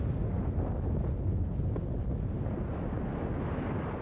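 Lava fountain erupting: a steady, loud rushing noise with a deep rumble underneath.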